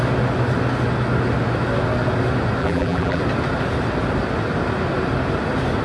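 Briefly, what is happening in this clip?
Scania K230UB city bus engine idling while the bus stands still, a steady low hum heard from inside the passenger saloon, with traffic passing in front.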